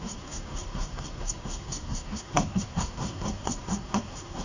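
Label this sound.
paintbrush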